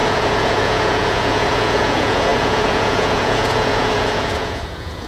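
Heavy truck diesel engine running steadily with a dense mechanical din, dropping off noticeably near the end.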